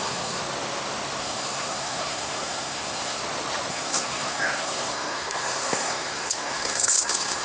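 Outdoor background with a steady, thin, high-pitched insect drone; from about six and a half seconds in, a run of crisp crackling crunches from a deep-fried tarantula being eaten.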